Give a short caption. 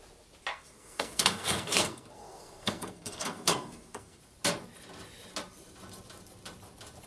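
Sheet-metal vent grille clanking and scraping against the metal body of a Rangemaster cooker as it is fitted into place.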